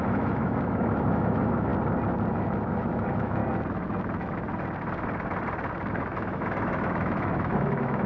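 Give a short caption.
A forage harvester and Barreiros trucks running together as the harvester blows chopped crop into a truck.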